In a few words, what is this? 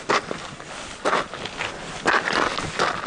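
footsteps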